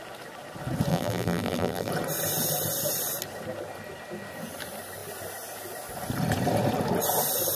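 A scuba diver breathing through a regulator, heard underwater: two breath cycles, each a bubbling rush of air that ends in a brief high hiss, the first about half a second in and the second about five and a half seconds in.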